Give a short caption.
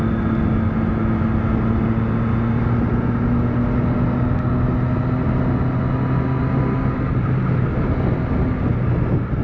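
Motorcycle engine running at a steady cruise under a constant rush of wind and tyre noise on a wet road.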